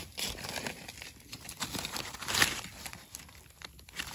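Dead leaves on the forest floor rustling and crackling as they are disturbed, in irregular crackles with a louder one about two and a half seconds in.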